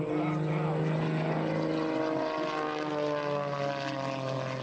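Super Chipmunk aerobatic plane's piston engine and propeller running hard, its pitch sliding steadily down through the second half as the plane sweeps past on a low pass.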